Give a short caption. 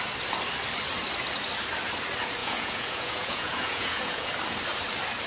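Dough shapes frying in shallow oil in a pan: a steady sizzle with many small scattered pops and crackles.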